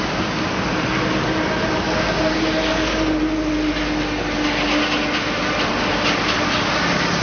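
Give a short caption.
Steady highway traffic.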